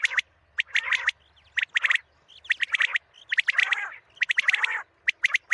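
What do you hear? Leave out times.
Quail calling.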